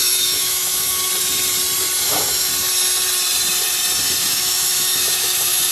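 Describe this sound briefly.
Cordless drill spinning a wire cup brush against rusty steel diamond plate, scrubbing off loose, flaking rust. A steady motor whine runs over a scratchy grinding of wire bristles on metal, with a few small clicks.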